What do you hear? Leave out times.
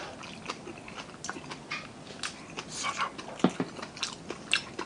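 Close-up chewing of crispy lechon kawali (deep-fried pork belly with crackling skin).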